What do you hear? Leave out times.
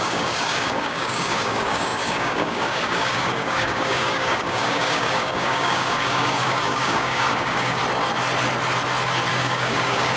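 Diesel railcar running through a tunnel: a loud, steady rush of wheels on rail and air in the confined bore, with a low steady engine hum underneath.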